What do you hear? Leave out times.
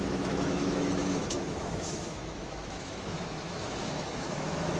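Engine and road noise of a moving vehicle, heard from inside the cab.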